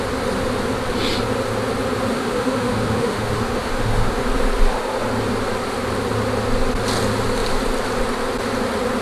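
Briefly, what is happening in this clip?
Steady, dense buzzing of a large number of honeybees in the air around a hive that a bear has torn open and that is being worked.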